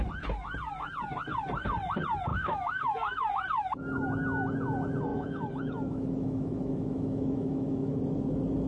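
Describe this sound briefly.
Loud low noise with several sharp knocks.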